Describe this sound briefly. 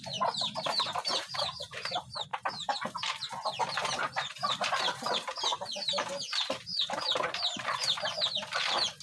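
A flock of kampung chickens clucking continuously.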